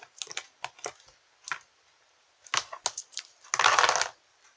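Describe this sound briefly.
Toys being handled.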